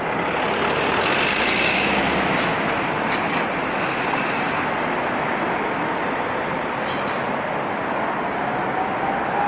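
Tatra T3SUCS tram set pulling away from a stop and running off along the street, mixed with city traffic noise. The noise swells about one and a half seconds in, and there is a sharp click a little before halfway.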